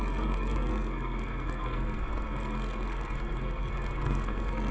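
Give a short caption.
Kawasaki ER-6f's parallel-twin engine running at a steady, even note, as on a cruise.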